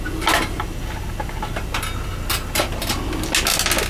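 Light clicks and knocks of a toaster's plastic housing being handled and turned over, with a sharper click about half a second in and a quick run of clicks near the end.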